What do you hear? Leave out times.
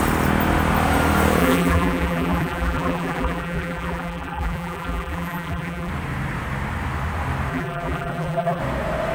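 Motor vehicle engine noise.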